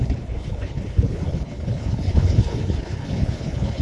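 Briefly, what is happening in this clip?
Wind buffeting the microphone over the distant running of a fire truck's engine and water pump while it sprays water from its cannon; a faint steady engine tone sits under the rumble.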